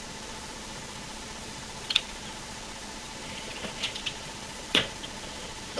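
Steady electrical hum and hiss, with a few small, sharp clicks and taps about one and a half, three and a half, four and a half and five and a half seconds in.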